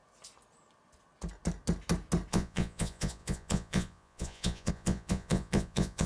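Metal meat mallet pounding pieces of pork fillet flat on a wooden cutting board: one knock at the start, then after a short gap a steady run of blows about four a second, with a brief break just past the middle.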